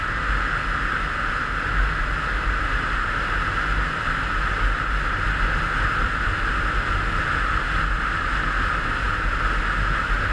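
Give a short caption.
Steady wind rush on a helmet-mounted camera riding a Derbi Senda Xtreme 50, a 50 cc two-stroke motorcycle, at constant speed, with the engine's drone buried in the wind noise.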